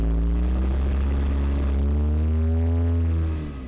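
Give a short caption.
Polaris RZR side-by-side's engine heard from inside the open cab while driving a trail.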